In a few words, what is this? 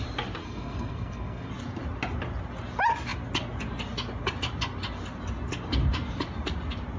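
dog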